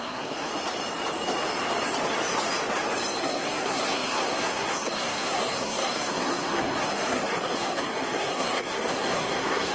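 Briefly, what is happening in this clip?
Kawasaki R160B-1 subway cars running on an elevated steel structure, with steady loud wheel-and-rail noise.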